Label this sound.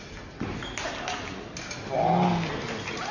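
table tennis ball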